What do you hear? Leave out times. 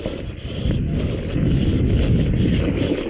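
Wind rumbling and buffeting the microphone as a bike rides fast over rough ground, with irregular clattering knocks and rattles from the bike.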